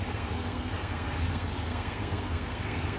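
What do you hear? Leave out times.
Shoe finishing machine running with a steady low motor hum while the edge of a new leather sole is pressed against its spinning sanding and trimming wheels, grinding and scraping.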